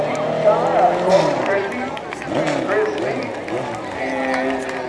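A dwarf race car's engine rising steadily in pitch as it accelerates, breaking off about one and a half seconds in, with indistinct voices of people talking over it.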